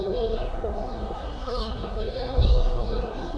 Sidi Bou Amar, Marrakesch, Marokko - ambience, prayer call, howl
yard ambience, prayer calls from nearby and distant mosques, dogs start to howl
(Sony D50, DPA4060)
Marrakesh, Morocco